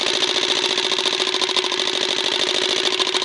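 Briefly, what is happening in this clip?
Kirloskar single-cylinder diesel engine of a water pump set running steadily, just after an overhaul with new piston rings and a new head gasket.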